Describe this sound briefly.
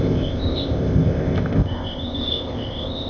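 Small forest birds calling.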